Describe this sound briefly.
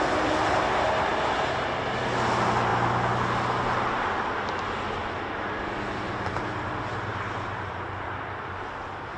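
Heritage diesel locomotives hauling a passenger train.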